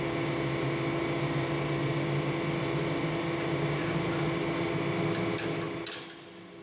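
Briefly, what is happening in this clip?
Articulating boom lift humming with several steady held tones as its work platform rises.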